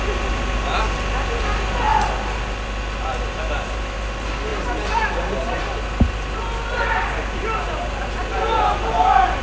Soundscapes > Urban
Recorded a bus stop on a busy street during the day in Wood Green, London. Useful for street ambiences, busy streets and bus stops. Recorded with Reynolds 2nd Order Ambisonics microphone, the audio file has 9 tracks, already encoded into B-Format Ambisonics. Can be encoded into binaural format.